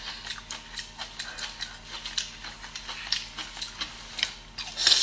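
Pickled sour-spicy bamboo shoot being peeled apart and chewed: a run of small, crisp clicks and crackles, with a louder crunching rustle about four and a half seconds in.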